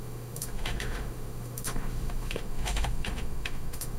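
Computer keyboard keystrokes: scattered, irregular clicks as Blender shortcut keys are pressed, over a faint steady electrical hum.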